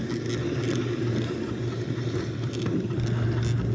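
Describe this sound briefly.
Model train running along the layout's track, heard from a camera riding on it: a steady motor hum with faint scattered ticks from the wheels on the rails.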